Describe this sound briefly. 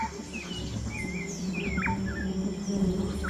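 Birds chirping, with a few quick falling whistles over a steady low hum of honeybees buzzing.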